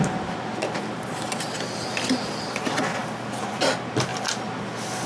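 2012 Score football trading cards being handled and laid down on a table: a few scattered soft taps and clicks of card stock over low room noise.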